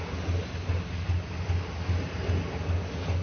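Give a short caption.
Hino light truck's diesel engine labouring at low speed while the loaded truck crawls through deep mud.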